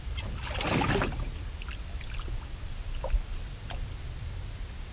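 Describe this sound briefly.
Canoe on the water: scattered splashes and sharp knocks over a low steady rumble.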